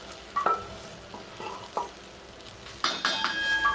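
A wooden spatula stirring and pressing cooked rice in a metal uruli, with scattered knocks against the pan. About three seconds in, a cluster of knocks sets the vessel ringing with a steady metallic tone that holds on.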